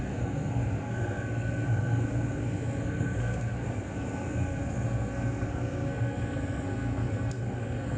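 TIG welding arc on a 316L stainless steel pipe socket weld: a steady hiss with a low hum underneath, unbroken, as filler rod is fed into the joint.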